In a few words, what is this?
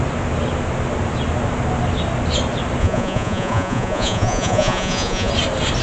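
swallow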